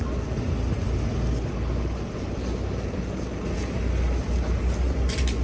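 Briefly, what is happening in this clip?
Street traffic ambience: a steady low rumble of vehicles on the road.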